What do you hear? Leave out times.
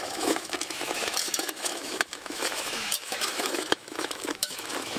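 Crabs being stirred and tossed with a metal wire skimmer in an aluminium pot: shells clattering, and metal clinking and scraping against the pot, in a quick run of clicks and knocks.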